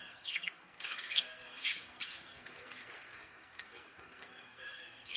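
Budgerigars chirping: short, sharp, high calls, some dropping in pitch, coming in a cluster about a half to two seconds in and again near the end.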